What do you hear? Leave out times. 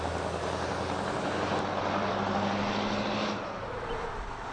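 Scania 164G 580 V8 diesel truck with open exhaust pipes under load, passing close by. The engine note rises and falls in pitch several times.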